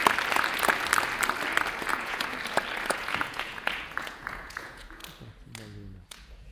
refrath, waldorfschule, aula, vorspiel - refrath, waldorfschule, aula, vorspiel 02
alljährliches klavier vorspiel der Klavierschüler in der schulaula.hier: die weihnachtslieder auswahl
soundmap nrw - weihnachts special - der ganz normale wahnsinn
social ambiences/ listen to the people - in & outdoor nearfield recordings